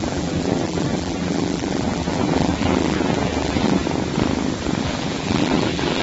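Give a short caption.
A domestic cat purring faintly and steadily up close while being stroked, a continuous fast-pulsing rumble.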